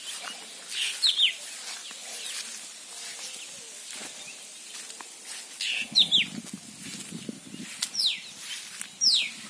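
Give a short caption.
Bird calls.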